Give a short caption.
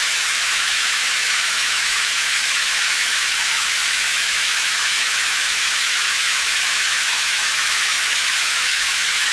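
Rain falling steadily as an even, high-pitched hiss, with little low rumble and no separate drops or thunder standing out.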